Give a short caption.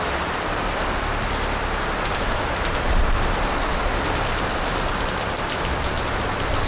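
Rain falling steadily.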